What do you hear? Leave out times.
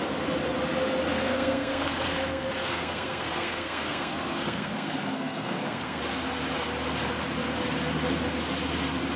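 Ground fireworks fountains spraying sparks with a steady rushing hiss.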